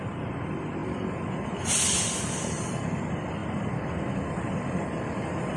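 Diesel locomotive hauling a freight train, its engine a steady low rumble as it approaches, with a brief hiss about one and a half seconds in.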